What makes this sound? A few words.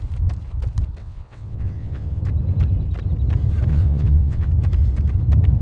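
footsteps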